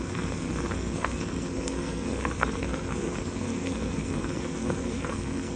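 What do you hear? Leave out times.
Pot of snow crab legs boiling in a buttery beer broth on an electric stovetop: a steady bubbling with many small pops.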